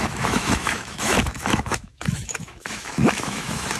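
Rustling and crinkling of a nylon travel bag as plastic items are pushed into its side pocket, with irregular scrapes and small clicks of handling.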